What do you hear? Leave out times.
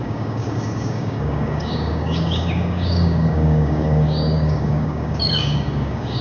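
Small songbirds chirping and calling on and off.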